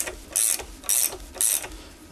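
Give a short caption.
Socket ratchet wrench turning the nut of a threaded-bar bearing puller.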